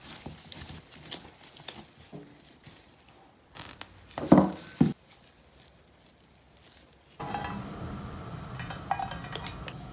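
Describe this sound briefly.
Rubber-gloved hands kneading crumbly shortcrust dough, with soft crackling and small clicks.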